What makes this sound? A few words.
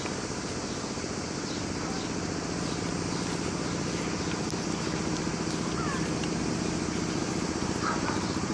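ambient noise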